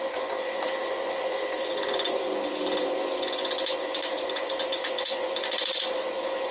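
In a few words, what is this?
ratchet wrench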